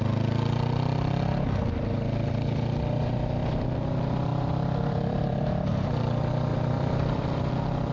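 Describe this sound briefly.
Honda Rebel 500's parallel-twin engine through a Shortie GP slip-on exhaust, essentially a muffler delete, under way on the road.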